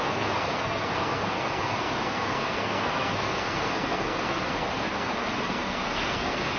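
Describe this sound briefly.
R188 subway train pulling out and running away on elevated track: steady rail and wheel noise.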